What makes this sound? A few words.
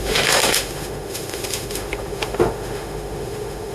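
spice jar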